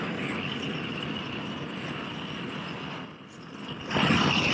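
Propane roofing torch burning with a steady rushing noise as its flame heats a torch-down modified bitumen roll. It drops off briefly about three and a half seconds in, then comes back louder.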